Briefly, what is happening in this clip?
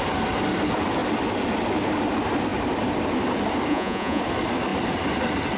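JR 205-series electric commuter train passing close by: a steady rumble with wheels clattering over the rails.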